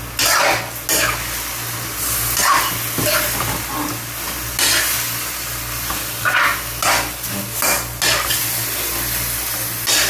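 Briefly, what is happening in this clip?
Metal serving spoon scraping and clanking against an aluminum wok as chunks of marinated pork are stirred.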